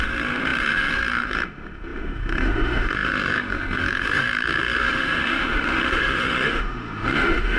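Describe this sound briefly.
Motocross dirt bike engine, recorded onboard, revving hard and falling away over and over as the throttle is opened and shut through the lap.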